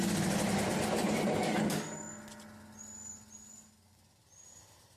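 Snapper zero-turn mower engine running, then shut off about two seconds in and winding down to quiet with a fading hum.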